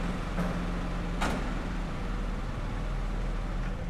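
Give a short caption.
A car driving at night: steady engine hum and tyre and road noise.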